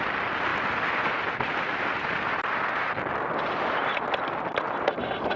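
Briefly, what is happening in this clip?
Wind buffeting the camera microphone and water rushing past the hull of an A-Class catamaran sailing fast.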